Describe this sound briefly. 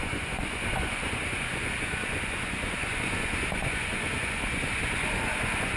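Steady rushing noise on a moving action camera's microphone, with scattered light clicks and knocks.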